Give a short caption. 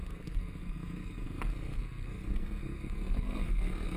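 Dirt bike engine heard close up from the rider's own bike, revving up and down as it rides a rough, rutted trail.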